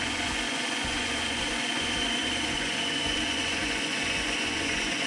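Electric food processor running steadily, its blade mixing cracker dough of flour, butter and water, with a thin motor whine over the churning; it stops abruptly near the end.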